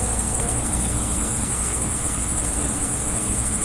wasp nest activity at night, South Estonia
mics close to wasps building a nest
Ahja, Põlva County, Estonia, 25 July 2011